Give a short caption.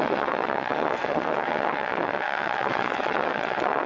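Twin-engine widebody jet, a Boeing 787, at takeoff thrust on its takeoff roll: a steady, distant jet roar, mixed with wind on the microphone.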